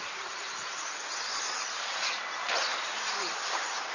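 Electric RC stadium trucks running on the track: a steady high buzzing whine of brushless motors and tyre hiss, with one sharp knock about two and a half seconds in.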